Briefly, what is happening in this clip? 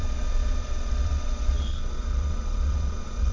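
CNC beam drilling machine's spindle contour-milling a hole in a steel beam.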